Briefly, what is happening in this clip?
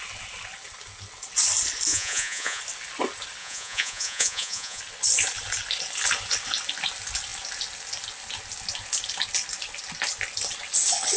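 Marinated chicken pieces deep-frying in hot oil in a kadai: a steady sizzle full of small crackling pops.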